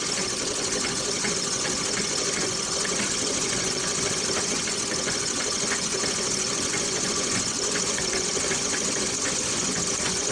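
1920s Pathé 9.5mm film projector running steadily as film passes through it: a continuous mechanical rattle with a faint steady hum.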